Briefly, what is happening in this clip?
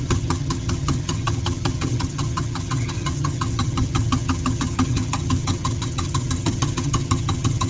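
Paintbrush dabbing on the painting surface.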